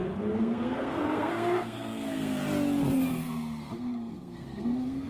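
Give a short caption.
Historic rally car's engine driven hard, its pitch climbing and dropping again and again with throttle lifts and gear changes as it takes a tight hairpin and accelerates away uphill.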